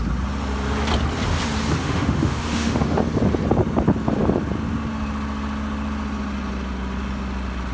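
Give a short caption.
Heavily loaded 4x4 truck's engine running while driving over soft sand.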